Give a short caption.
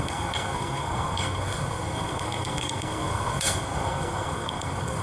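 Light clicks and taps of a battery jumper cable being handled and fitted onto 12-volt battery terminals.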